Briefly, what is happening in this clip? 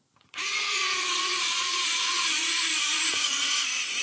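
Wowstick pen-style electric precision screwdriver running as it drives a small screw.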